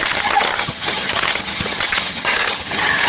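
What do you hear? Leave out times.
Small-bubble bubble wrap squeezed and popped by hand: a fast, irregular crackle of many small pops over crinkling plastic.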